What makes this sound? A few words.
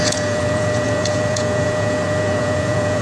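collet nut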